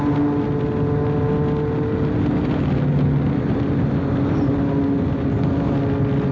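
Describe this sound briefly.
Triumph Street Triple's three-cylinder engine running at highway cruising speed.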